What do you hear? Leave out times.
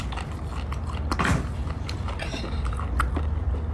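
Close-miked eating of beef bone marrow: wet chewing and mouth clicks, with a small metal spoon clicking and scraping inside a cut marrow bone as marrow is scooped out.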